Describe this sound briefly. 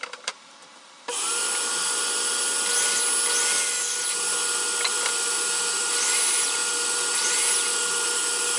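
Compound miter saw switched on.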